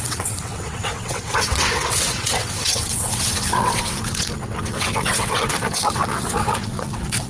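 Pit bulls panting and breathing hard as a large dog and a puppy play-wrestle, with several short sharp scuffling sounds among the panting.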